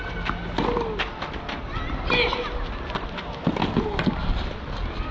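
Tennis rally on a clay court: sharp racket-on-ball strikes about a second or so apart, with short voiced sounds next to some of the shots.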